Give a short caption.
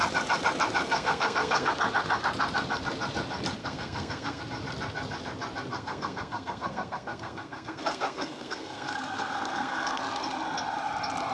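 DCC sound decoder in a Bachmann OO gauge GWR Hall model steam locomotive, playing through a megabass speaker in the tender: steady rhythmic exhaust chuffs as the loco runs, fading as it moves away.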